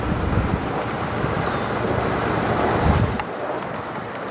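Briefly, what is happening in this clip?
Pickup truck driving on a rough gravel road, heard from a camera on the hood: wind rushes over the microphone above the engine hum and tyre noise.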